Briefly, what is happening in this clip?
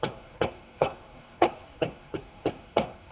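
Elmer's purple glue stick clicking against a 3D printer's heated bed with each rubbing stroke.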